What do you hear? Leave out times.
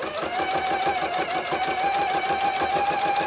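Electric sewing machine stitching: a few short runs that speed up and slow down.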